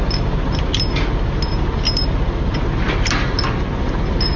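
Steel tie-down chain clinking and rattling as it is handled and pulled across the steel beams on a flatbed trailer: a string of short, sharp metallic clinks, over a steady low rumble.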